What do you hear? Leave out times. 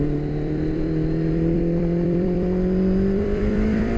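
Turbocharged Suzuki Hayabusa's inline-four engine pulling through the gears.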